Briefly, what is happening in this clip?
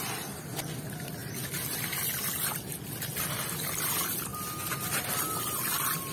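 Hands crumbling lumps of dry sand-cement and crushed stone. Grit, sand and small stones trickle and patter onto a gravel heap in a dense run of gritty crackles and rustles.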